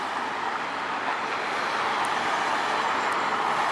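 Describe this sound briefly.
City street traffic.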